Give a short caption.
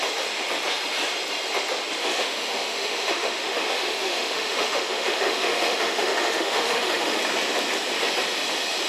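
Container freight wagons rolling past at speed, their wheels clattering steadily over the rail joints.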